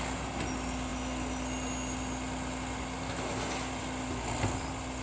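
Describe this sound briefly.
Mack LEU garbage truck with a Labrie Expert 2000 side-loader body.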